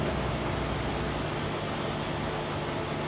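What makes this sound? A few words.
telescope mount motor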